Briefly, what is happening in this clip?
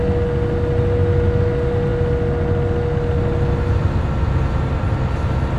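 Self-propelled modular transporter's diesel power pack and hydraulics running under load, a steady engine rumble with several steady whining tones whose pitch shifts a few times as the transporter creeps the 310-tonne transformer over timber cribbing.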